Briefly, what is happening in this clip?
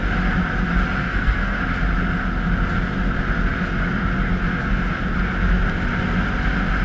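Can-Am Outlander ATV engine running steadily under way, its pitch wavering slightly with the throttle, heard from a camera mounted on the handlebars.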